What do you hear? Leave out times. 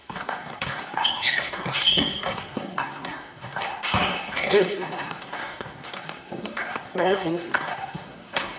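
Celluloid table tennis balls clicking irregularly off tables and bats, with many short knocks throughout, amid players' voices in a hall.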